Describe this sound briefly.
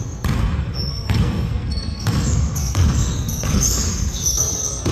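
Basketball dribbled on a hardwood gym floor.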